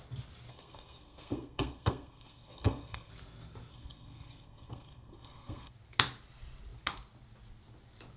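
Playing cards being dealt and handled at a card table: a scattered series of sharp snaps and taps, the loudest about six seconds in.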